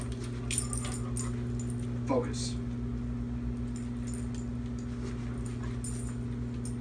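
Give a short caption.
A dog's metal collar tags and leash clip jingling lightly as it moves, in a few quick clusters, over a steady low hum in the room.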